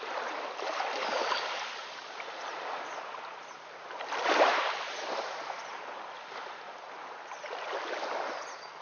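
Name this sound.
waves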